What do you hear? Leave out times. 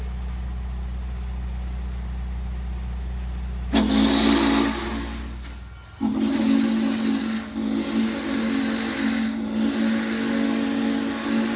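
Norfolk & Western J-class steam locomotive No. 611 rolling slowly with a steady low rumble.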